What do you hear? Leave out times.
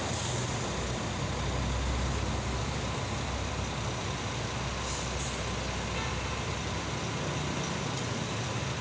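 Road traffic: engines of trucks, cars and motorcycles running in slow, congested traffic, a steady low rumble with a few short high hisses.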